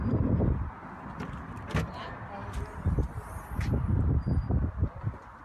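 The rear liftgate of a Toyota 4Runner SUV being opened: a few sharp latch clicks about one and a half, two and a half and three and a half seconds in, amid rumbling handling noise on the phone microphone.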